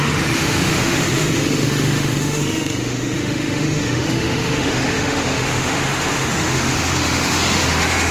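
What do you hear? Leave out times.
Street traffic: the engines of cars and a bus running and passing close by, a steady rumble throughout.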